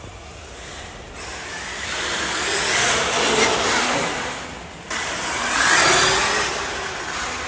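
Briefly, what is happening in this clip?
Electric hobby-grade RC monster truck with a Castle 2100 kV brushless motor, driven hard on a concrete floor: motor and drivetrain noise with tyre noise, rising and falling in pitch and loudness in repeated surges as it accelerates and slows.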